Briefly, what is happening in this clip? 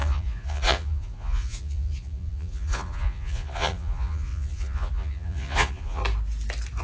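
Plastic pocket sleeves in a ring binder crinkling and rustling as the pages are handled and turned, with irregular soft crackles and taps over a steady low hum.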